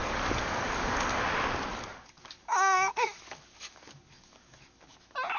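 Steady rushing outdoor noise for about two seconds. Then a young infant cooing: one high, wavering coo about two and a half seconds in and a shorter one near the end.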